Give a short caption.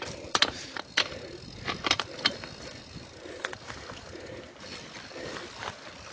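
Mountain bike being ridden over rough trail: the chain and frame rattle.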